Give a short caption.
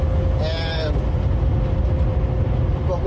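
Semi truck cab at highway speed: a steady low engine and road rumble, with a steady tone running under it. A man's voice talks over it at intervals.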